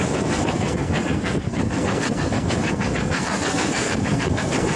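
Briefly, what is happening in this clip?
A passenger train hauled by a 4F steam locomotive running along, heard from an open carriage window. The carriage wheels clatter over the rail joints amid rushing air noise.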